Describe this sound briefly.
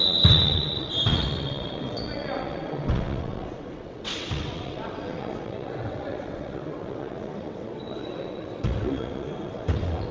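Basketball game sounds in a large gym hall: the ball bouncing on the wooden court in a run of short knocks.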